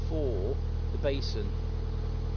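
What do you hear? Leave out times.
A narrowboat's engine running steadily while cruising, a low, even drone. A few short voice sounds break in over it.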